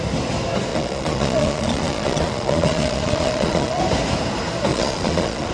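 Tokyo Metro 13000 series electric train running past over a level crossing, a steady rail noise.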